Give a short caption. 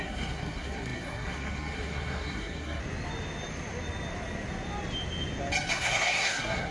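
Busy city street: traffic noise with vehicle horns honking over the voices of a crowd talking.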